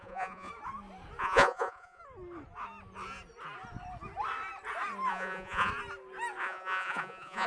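Sled dogs barking, yipping and howling together, a busy chorus of short calls that rise and fall in pitch, with a sharp, loud bark about one and a half seconds in.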